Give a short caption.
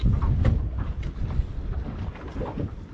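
Wind buffeting the microphone on an open boat, with water slapping the hull and scattered knocks and splashes.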